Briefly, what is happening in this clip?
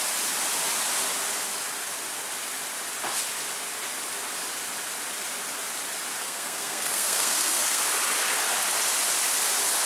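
WashTec Combiwash rollover car wash running over a car: water spray and rotating brushes give a loud, steady rushing hiss.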